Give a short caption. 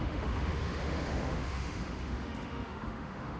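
Road traffic.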